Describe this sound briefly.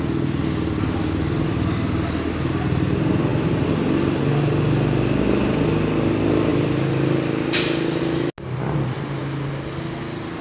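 A road vehicle's engine running steadily, louder for the first two-thirds.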